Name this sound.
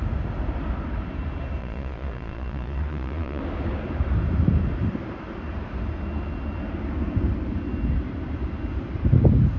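jet airliner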